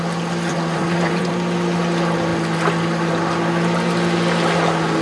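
A watercraft engine running with a steady drone, over rushing water and spray.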